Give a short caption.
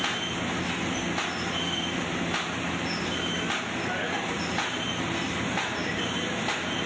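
Paper bag making machine running: a steady mechanical clatter with regular sharp knocks.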